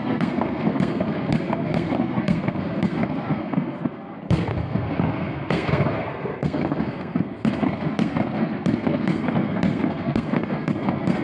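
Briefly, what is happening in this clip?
Aerial firework shells bursting in a fast barrage.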